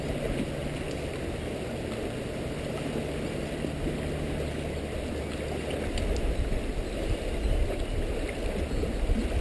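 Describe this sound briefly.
Steady rush of a river running high after heavy rain.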